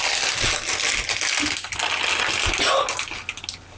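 Packaging crinkled and crumpled by hand as dense, irregular crackling for about three seconds, then easing off near the end.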